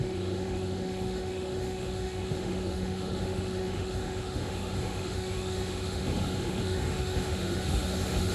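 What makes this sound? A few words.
steam locomotive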